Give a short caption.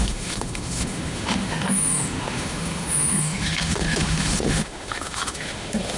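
Stones clinking, knocking and scraping against each other as they are set by hand into a mud-packed stone wall: scattered irregular clicks and knocks.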